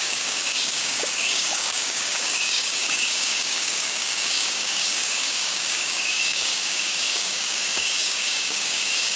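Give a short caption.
Steady rush of monsoon rain and a running stream, with a constant high-pitched tone running through it.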